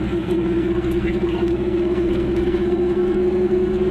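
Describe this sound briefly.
Car engine droning steadily, heard from inside the cabin while driving.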